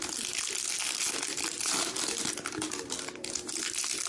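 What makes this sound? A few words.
foil wrapper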